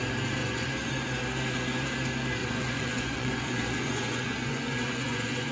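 Automatic wire-fed arc welder running a continuous weld in a deep groove between a hydraulic cylinder rod and its rod end: a steady buzzing hiss from the arc. It cuts out for an instant near the end.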